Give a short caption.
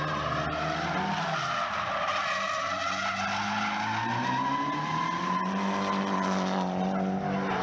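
Nissan Silvia drift cars sliding through a corner: tyres squealing in a wavering pitch while the engines rev up and down.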